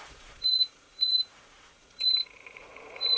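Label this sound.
induction cooktop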